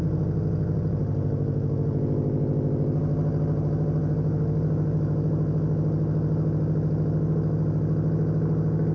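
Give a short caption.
Subaru WRX turbocharged flat-four idling steadily and loudly through a straight-piped 3-inch exhaust: cattless downpipe, no mufflers and no resonator.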